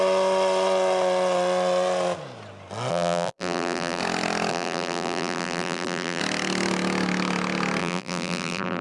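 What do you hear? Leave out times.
Modified garden tractor engine running flat out while it pulls a weight-transfer sled, its high pitch sagging and recovering.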